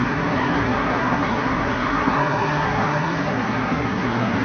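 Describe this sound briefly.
Engine running steadily, its pitch rising and falling several times.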